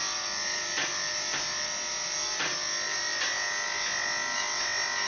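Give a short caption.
Electric dog grooming clippers running steadily as they shave a dog's belly coat, a continuous high-pitched buzz with scattered light clicks.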